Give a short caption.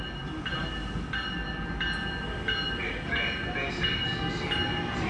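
Steady low rumble of an elevated rail car, heard from inside as it rides along.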